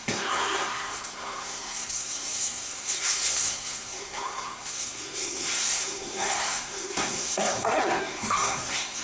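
Cloth strips rustling and sliding as they are folded and pulled through onto a taut string, with a short louder sound about seven seconds in.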